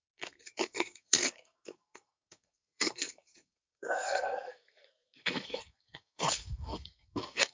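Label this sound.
footsteps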